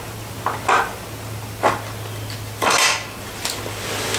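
Handling noises: a few light clicks and taps, with one louder rustling knock about three seconds in, as a rifle magazine and a marker pen are handled over a foam sheet, above a steady low hum. The sound cuts off suddenly near the end.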